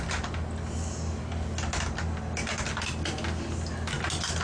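Typing on a computer keyboard: irregular bursts of quick keystrokes, over a low steady hum.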